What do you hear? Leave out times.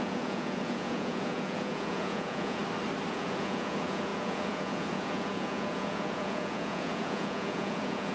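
Multitec G5 variable-repeat web offset press running at a steady speed, a constant mechanical hum with several steady tones over a whirring noise.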